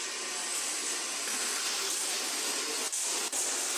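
Steady, loud hissing background noise of a large industrial hall, with two brief dips about three seconds in.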